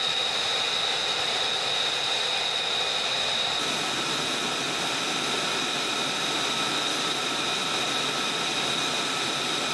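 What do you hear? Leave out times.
The Pratt & Whitney F135 engine of a U.S. Marine F-35B running at idle during a hot reload: a steady high-pitched whine with several fixed tones over a constant rush of jet noise. The lower rush shifts abruptly a few times.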